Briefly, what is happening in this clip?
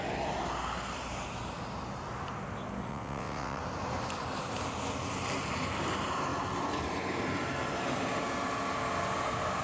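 Diesel locomotive engines running as a train approaches.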